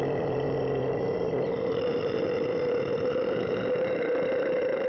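A loud, steady drone held at one pitch, with a ringing overtone above it.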